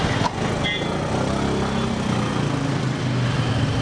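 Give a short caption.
Street traffic, with a motorcycle's small engine running as it passes close by, over a steady hiss of road noise.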